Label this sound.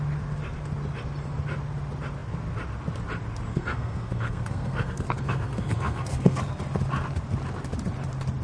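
horse hooves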